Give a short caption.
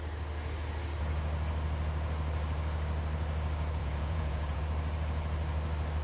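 Large bandsaw mill running with a steady, deep machine hum as a big trembesi log is fed through the blade.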